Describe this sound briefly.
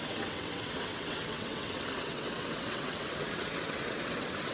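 Water fountain's central jet and ring of arcing jets splashing into the pool, a steady rush of falling water.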